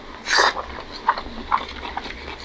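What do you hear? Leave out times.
Close-miked eating: chewing and wet mouth clicks and smacks at an uneven pace as rice and curry are eaten by hand, along with fingers mixing rice and curry on the plate.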